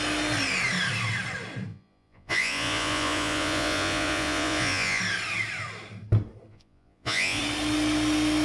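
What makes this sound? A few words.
circular saw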